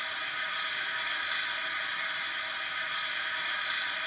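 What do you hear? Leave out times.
Sound-fitted Hornby model of an LMS Princess Royal class steam locomotive, standing still, playing a steady steam hiss through its small onboard speaker.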